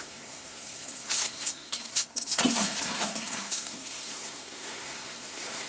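Water sprinkling from the rose of a plastic watering can onto soil and leaves: a steady spattering hiss.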